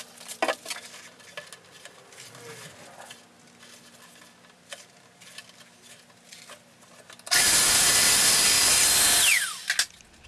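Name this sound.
domino joiner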